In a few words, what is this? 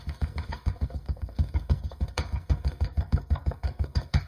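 canister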